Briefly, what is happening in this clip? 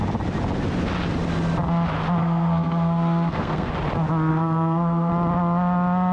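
Formula Mazda race car's rotary engine under hard acceleration.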